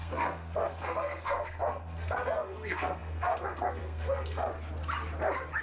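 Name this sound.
dog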